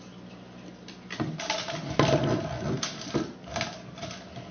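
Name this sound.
glass jar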